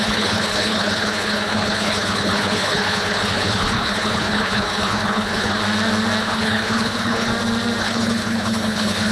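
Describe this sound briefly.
Tricopter's three electric motors and propellers whining steadily, heard close from the craft's onboard camera.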